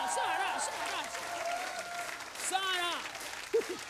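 Studio audience applauding, with voices calling out over the clapping.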